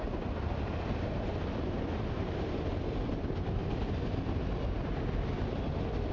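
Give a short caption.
Freight train of autorack cars rolling past close by: a steady rumble and clatter of steel wheels on the rails.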